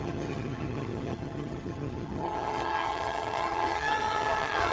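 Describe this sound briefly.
Air horn of an approaching CSX diesel freight locomotive sounding for a grade crossing: a long blast, a short one.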